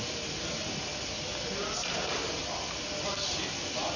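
A steady background hiss, with faint speech-like sounds about two and three and a half seconds in and one short sharp sound about two seconds in.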